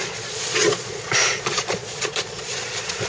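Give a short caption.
A cardboard donut box being handled and its lid lifted open.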